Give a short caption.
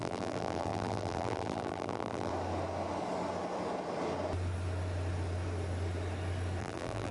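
Atlas V's mobile launch platform rolling on its rail track, a loud steady rumble and rattle.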